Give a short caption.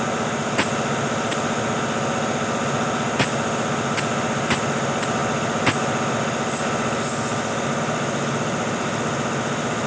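A motor running steadily with a constant hum.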